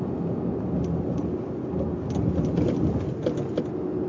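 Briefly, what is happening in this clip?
Car cabin road noise while driving on a bumpy road.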